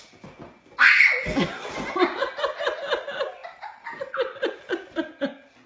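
A person laughing hard: a loud outburst about half a second in, then rapid short bursts of laughter that trail off.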